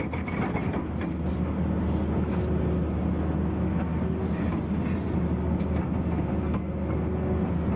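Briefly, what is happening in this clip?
Hydraulic rock breaker on a Tata Hitachi excavator hammering its chisel into rock in rapid repeated blows, over the steady run of the excavator's diesel engine. The hammering breaks off briefly a few times while the chisel is moved.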